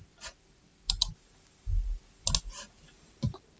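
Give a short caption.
Computer mouse clicking, several faint, sharp clicks spread out, some in quick pairs, with a few dull low thumps between them.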